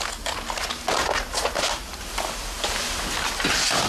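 Scattered soft knocks and rustles in a small room, irregular and brief, the loudest one near the end.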